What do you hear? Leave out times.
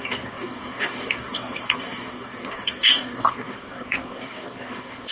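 Close-up eating sounds.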